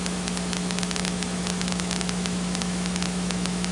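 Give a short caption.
Steady static hiss with a constant low hum, unchanging throughout: the noise of a silent home movie's transfer, with no sound of its own.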